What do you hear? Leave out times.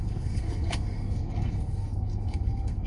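Steady low rumble of a car idling, heard from inside its cabin, with a couple of faint clicks.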